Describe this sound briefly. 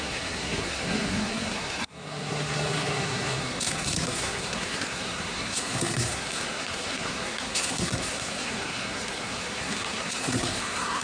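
A car tyre rolling slowly over juice pouches on asphalt, over steady engine and tyre noise.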